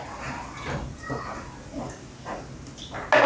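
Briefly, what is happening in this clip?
Close-up mouth sounds of a person eating.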